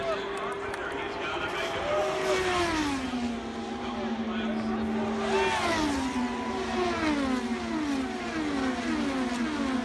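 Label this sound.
race car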